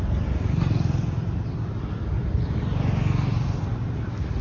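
Low, steady rumble of a vehicle engine idling, swelling a little about a second in and again just past three seconds.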